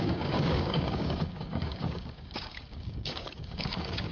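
Old Town Vapor 12XT kayak's polyethylene hull pushing through thin skim ice, giving irregular sharp cracks and crunching over a steady low rushing noise.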